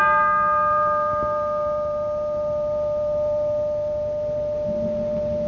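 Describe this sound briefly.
Film score.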